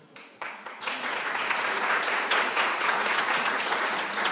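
Audience applauding: clapping breaks out about half a second in and quickly swells to a dense, sustained round of applause.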